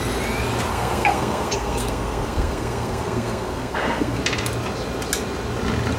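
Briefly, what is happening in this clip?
Scattered light clicks and taps of a small screwdriver and metal parts being handled on a cassette deck's tape transport.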